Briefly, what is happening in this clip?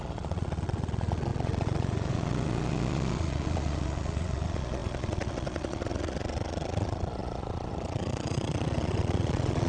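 Motorcycle engine running under way through town. The engine note rises and falls and shifts in steps several times as the rider accelerates, changes gear and slows.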